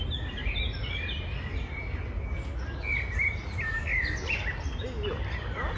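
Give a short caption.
Several songbirds chirping and singing in quick, overlapping phrases, over a steady low rumble.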